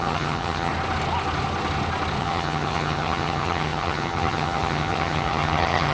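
Fire truck's engine running steadily as it powers the aerial platform: a low, even drone with a thin steady hum above it.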